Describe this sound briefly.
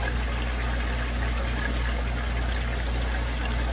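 Water trickling steadily into a koi tank over a constant low hum.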